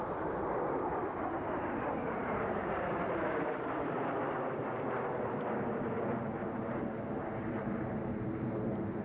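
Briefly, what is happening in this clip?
A formation of Kawasaki T-4 twin-turbofan jet trainers flying overhead.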